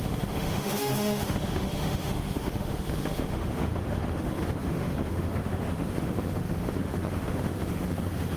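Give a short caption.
Quadcopter drone's electric motors and propellers humming steadily in flight, heard from a camera on board, with wind rushing over the microphone.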